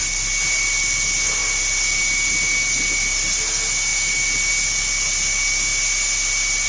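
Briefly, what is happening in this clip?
Steam locomotive (Canadian National 89, a 2-6-0) with a loud, steady hiss.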